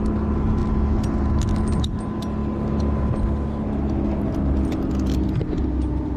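Metal climbing hardware, such as carabiners and rigging gear, clinking in scattered light jingles over a steady low hum.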